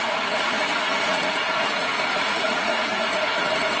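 Homemade wood lathe running, its electric motor giving a steady hum with a constant tone, while a hand chisel scrapes the spinning wooden stair baluster.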